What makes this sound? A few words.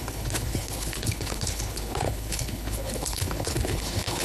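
tape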